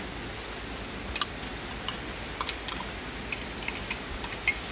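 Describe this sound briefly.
Chicken pieces and tomato sauce sizzling steadily in a skillet.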